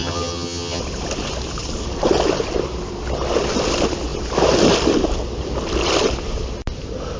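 Tall reeds and grass swishing and rustling against clothing and the camera as someone pushes through a dense reed bed on foot, in a few bursts through the middle, over a steady low rumble of wind on the microphone.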